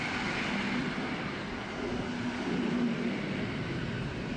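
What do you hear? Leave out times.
Koleje Śląskie EN57AKŚ electric multiple unit passing along a station platform and moving away: a rumble of wheels on rail with a low electric hum.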